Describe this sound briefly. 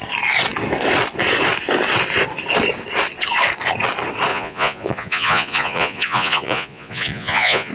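Close-miked biting and crunching of pink ice, with wet chewing and mouth sounds: a dense run of crisp cracks and crackles throughout.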